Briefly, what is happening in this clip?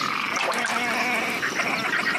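Chorus of frogs croaking at a pond.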